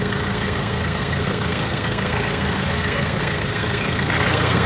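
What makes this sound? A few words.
crane engine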